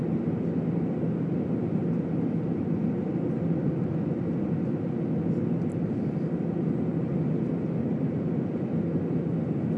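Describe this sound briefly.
Cabin noise inside an Airbus A320 in descent: a steady low rumble of the engines and rushing air, even throughout.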